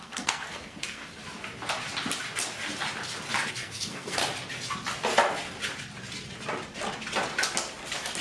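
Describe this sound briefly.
A litter of five-week-old Rhodesian Ridgeback puppies scrambling over a vinyl tile floor: a dense, constant patter of small claws clicking and tapping on the tiles, with occasional puppy whimpers.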